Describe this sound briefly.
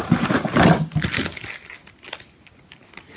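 A football card pack's wrapper being torn open and crinkled by hand.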